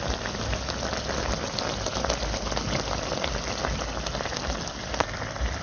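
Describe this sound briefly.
Frog and eggplant stew simmering in a wok, a steady crackling and bubbling. A few short louder sounds stand out over it.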